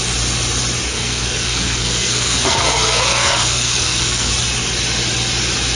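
Skillet of onions frying with a steady sizzle, briefly louder about two and a half seconds in as the chopped shrimp are scraped into the hot pan.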